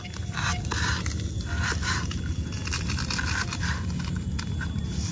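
Large kitchen knife slicing red shallots on a small wooden chopping board: a string of crisp cuts and taps of the blade on the wood, at an irregular pace.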